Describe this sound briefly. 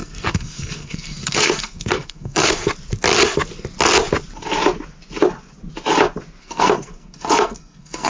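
Kitchen knife chopping red onions on a cutting board.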